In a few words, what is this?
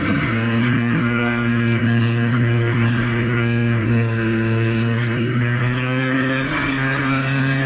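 fire pump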